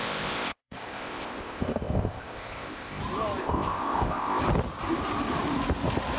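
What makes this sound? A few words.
wind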